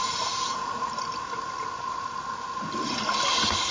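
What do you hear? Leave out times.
Scuba diver breathing through a regulator underwater.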